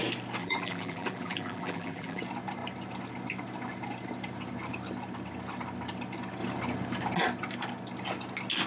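Eating sounds close to the microphone: metal chopsticks clicking faintly against a bowl of salad, and a loud wet bite about seven seconds in, over a low steady hum.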